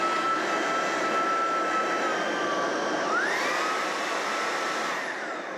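Cecotec Conga Rockstar 10000 Nebula cordless stick vacuum running, a steady motor whine over the rush of air. About three and a half seconds in the motor speeds up with a rising whine, then winds down and stops near the end.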